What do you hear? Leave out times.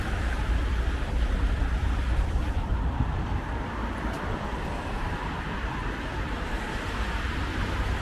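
Road traffic on a city street: passing cars make a steady rumble of engines and tyres.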